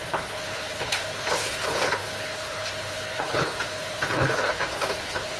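Multimeter probe tips clicking and scratching against components and solder joints on a circuit board, in light, irregular taps with a busier patch about three and a half seconds in. A faint steady whine sits underneath.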